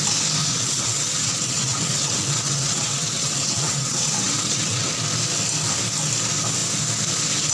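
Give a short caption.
Cubed potato and pumpkin sizzling steadily in hot mustard oil in a kadai while a spatula stirs and turns them.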